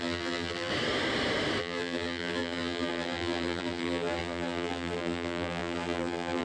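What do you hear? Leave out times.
WCAG1 electric locomotive's cooling blowers and auxiliary machinery running: a steady loud rush with a high whine that wavers slowly in pitch.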